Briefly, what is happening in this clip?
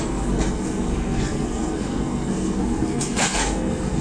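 Steady rumble and hum inside a passenger coach of the Ciremai train as it is moved slowly during shunting. A few sharp clicks and knocks cut through.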